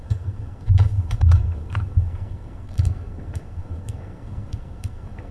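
Typing on a computer keyboard: an irregular run of key taps, the loudest about a second to one and a half seconds in.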